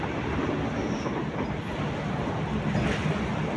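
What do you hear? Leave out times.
Thai passenger train running at speed, heard from an open carriage window: a steady rumbling rush with the wheels clacking over the rails.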